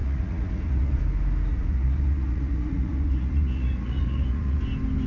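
Cabin noise inside a Nova Bus city transit bus: a steady low rumble of drivetrain and road, with a faint whine above it in the middle.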